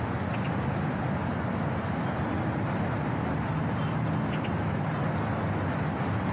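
Urban park ambience: a steady low rumble of traffic, with a few faint, brief bird chirps.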